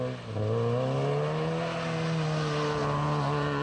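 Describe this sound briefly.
First-generation Mazda Miata's four-cylinder engine revving up and dropping back several times.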